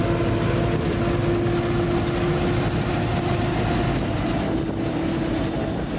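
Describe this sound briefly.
Claas Jaguar 950 self-propelled forage harvester running under load while chopping maize, a steady machine drone with held tones, mixed with the engine of the tractor hauling the trailer alongside.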